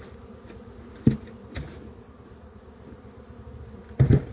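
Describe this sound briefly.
Honey bees buzzing steadily around open hives, with about five sharp wooden knocks as hive boxes and frames are handled.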